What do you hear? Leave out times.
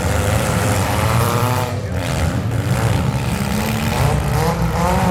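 Several demolition derby cars' engines running together, revving up and down again and again, their pitch rising and falling over a steady low engine drone.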